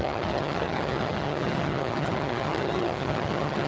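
Strong gusty wind blasting across the video camera's microphone as a loud, steady rush with low buffeting. A faint voice comes through briefly about two and a half seconds in.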